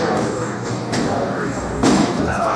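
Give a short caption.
Busy boxing-gym background: voices talking.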